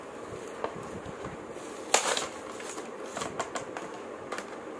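Toy car's blister pack being opened by hand: cardboard backing torn away from the clear plastic shell, with crackling and crinkling of the stiff plastic. The loudest crackle comes about two seconds in, followed by a run of small clicks.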